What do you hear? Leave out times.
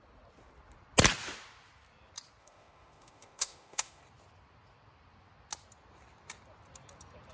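Action Arms Model A Uzi, a semi-automatic 9x19 mm carbine, firing single shots.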